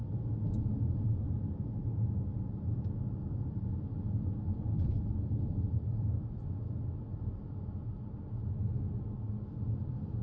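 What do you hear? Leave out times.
Steady low road rumble of a car in motion, heard from inside the cabin.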